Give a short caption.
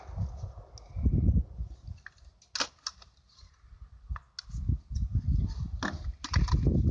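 Catamount Fury II 12-gauge semi-automatic shotgun firing about five rounds in quick succession, each shot echoing away.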